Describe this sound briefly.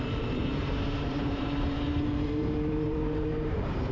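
Moped scooter engine running under way, with wind and road rush.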